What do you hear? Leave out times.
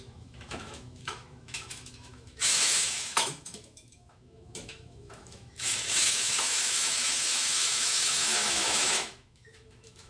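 Wrench and nuts clinking in short scattered clicks as new intake-manifold studs are threaded into a Honda D17 cylinder head with the double-nut trick.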